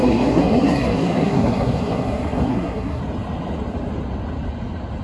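The last cars of a freight train, a full-length dome passenger car and a flatcar, rolling past on steel rails with a steady wheel-and-rail rumble that fades as the end of the train moves away.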